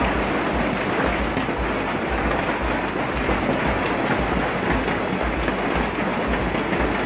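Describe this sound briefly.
Heavy rain pouring down, a steady dense hiss of drops splashing on the ground.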